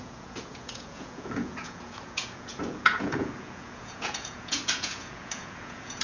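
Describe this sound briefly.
Lug nuts being spun off a car wheel's studs by hand: irregular metallic clicks and short scrapes.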